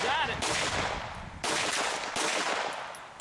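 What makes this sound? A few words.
pistol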